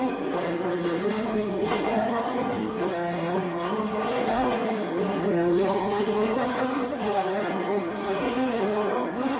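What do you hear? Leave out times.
A ring of church tower bells being change-rung, the bells striking one after another in a steady, unbroken rhythm, heard from the ringing chamber below them.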